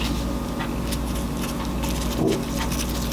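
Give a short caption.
Dry sheets of roasted laver (gim) crackling and crinkling under the fingers as mini gimbap rolls are filled and rolled by hand, with many small scattered clicks over a steady low hum.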